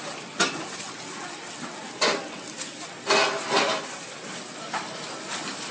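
About four sharp knocks and clinks on a metal tray, with rustling, as twisted donuts are rolled in sugar and dropped into a plastic bag.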